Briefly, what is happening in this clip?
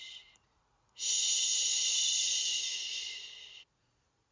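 A woman shushing, a long 'shhhh' to soothe a baby to sleep.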